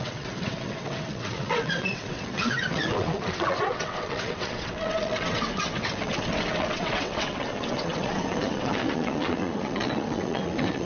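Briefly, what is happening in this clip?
Narrow-gauge steam tank locomotive passing close by hauling a train of flat wagons.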